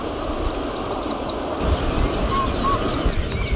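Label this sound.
bird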